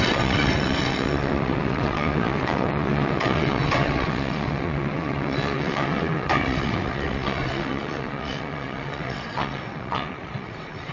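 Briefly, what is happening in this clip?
Class 31 diesel locomotive's English Electric V12 engine working as it approaches and passes hauling coaches.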